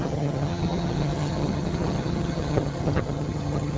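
Engine of a small flat-bottomed metal boat running steadily underway, with wind buffeting the microphone and a few brief knocks.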